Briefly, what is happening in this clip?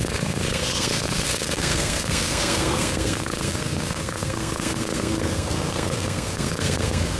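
Domestic cat purring steadily, close up, as it is stroked.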